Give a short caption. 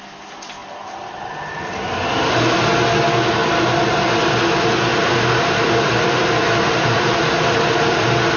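Two-bag dust collector switched on.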